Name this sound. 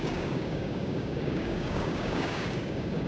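lake waves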